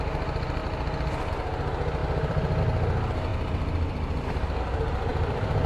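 BMW G310GS's single-cylinder engine idling, a steady low thrum that swells a little about two and a half seconds in.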